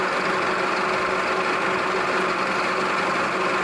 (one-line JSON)
{"title": "Staré Mesto, Slovenská republika - garbage men", "date": "2013-08-12 08:00:00", "description": "typical sound (noise) from 01:10 min", "latitude": "48.16", "longitude": "17.11", "altitude": "156", "timezone": "Europe/Bratislava"}